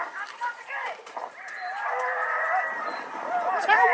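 People's voices hollering from a gas pump's built-in video screen, with one long drawn-out call about halfway through.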